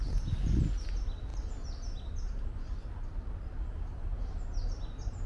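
Small songbird singing a rapid string of short, high, falling notes, pausing briefly past the middle, over a steady low rumble.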